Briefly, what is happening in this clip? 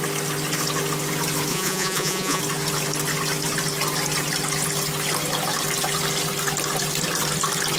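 Water from a slate wall fountain sheeting down the slate panel and trickling past river rock in the basin: a continuous even splash and trickle. A steady low hum runs underneath.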